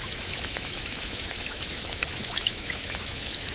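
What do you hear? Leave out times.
Rain falling on a calm lake.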